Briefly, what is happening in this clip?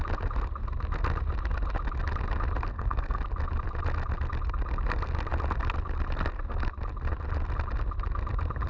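Outrigger fishing boat's (banca's) engine running steadily underway, a continuous unbroken drone.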